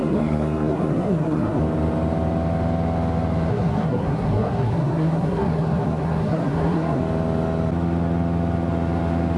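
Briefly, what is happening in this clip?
Cessna 172 Skyhawk's piston engine and propeller droning steadily, heard from inside the cockpit. The pitch of the drone steps slightly a few times.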